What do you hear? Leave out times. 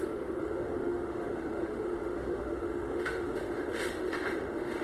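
Steady low hum of kitchen room noise.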